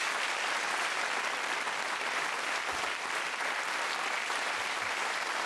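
Theatre audience applauding steadily: many hands clapping together in a sustained, even wash.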